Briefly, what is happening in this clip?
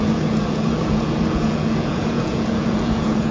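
Steady machinery hum: a constant low drone under a broad hiss, even in level throughout.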